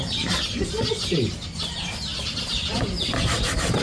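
Cleaver chopping grilled pork belly on a wooden cutting board: a few sharp knocks of the blade through the meat into the board, with birds calling in the background.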